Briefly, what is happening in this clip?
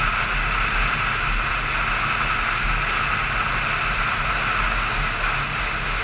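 Cruiser-style motorcycle running steadily at road speed, its engine drone under a steady rush of wind noise on the microphone.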